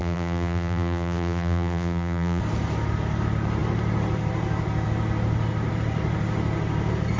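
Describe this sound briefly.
Steady low drone of the ride train's engine running as it rolls along.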